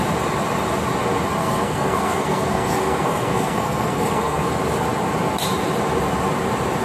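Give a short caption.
Glass-processing machinery running with a loud, steady mechanical hum.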